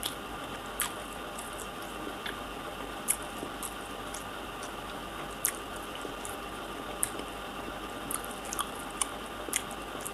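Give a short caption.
A person chewing a soft chhena (cottage-cheese) cake, with wet mouth sounds and small sharp clicks at irregular moments over a faint steady hum.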